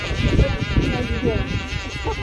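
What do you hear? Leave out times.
Radio-controlled model airplane's motor and propeller whining.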